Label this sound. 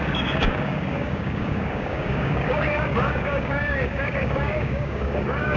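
airplane engine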